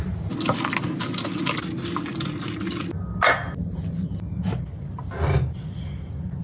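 Kitchen handling sounds: rustling and scraping, then one sharp metallic knock as a stainless steel bowl is set down on a wooden board. Near the end comes a soft, wet scrape as a silicone spatula pushes grated vegetable mixture into a cloth.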